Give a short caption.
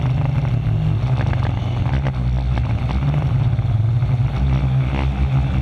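Quadcopter's electric motors and propellers buzzing loudly, heard from a camera mounted on the frame.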